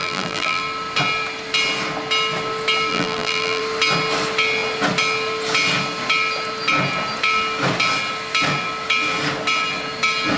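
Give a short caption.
Steam locomotive No. 734 working.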